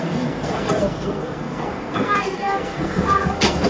Tram ride from station Eifelstrasse to station Rudolfplatz. Tram changes to subway after 2 station.
recorded july 4th, 2008.
project: "hasenbrot - a private sound diary"